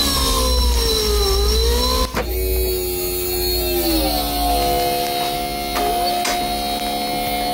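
The electric soft-top drive of a 2001 BMW E46 convertible running as the top moves, a steady motor hum. Its pitch sags briefly, then drops to a lower steady tone about three and a half seconds in. The drive now runs after a broken motor supply wire was bypassed with a temporary wire.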